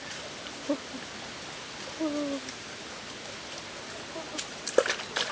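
Steady wash of a shallow forest stream with a few short, low hooting calls in the background. Near the end, a quick cluster of sharp knocks and clinks as a metal cooking pan is handled.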